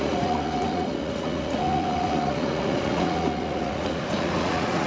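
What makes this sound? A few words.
train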